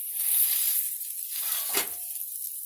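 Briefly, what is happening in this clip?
Sabudana-potato tikkis sizzling in a little ghee on a tawa, while a steel spatula scrapes under them and knocks on the pan as they are flipped and pressed.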